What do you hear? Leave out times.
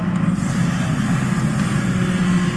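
Diesel engine of a JCB tracked excavator running under working load while it digs and loads soil into a dump truck, its pitch rising and falling with the hydraulic load.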